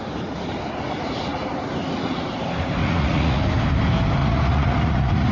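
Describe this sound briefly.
Jet engines of a LAN Boeing 787 spooling up for takeoff: a whine rises slowly in pitch.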